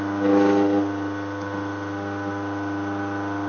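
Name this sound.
electric motor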